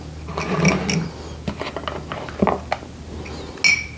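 Small clicks and scrapes of a spoon in a small ceramic ramekin of marinade, with one sharper clink near the end that rings briefly.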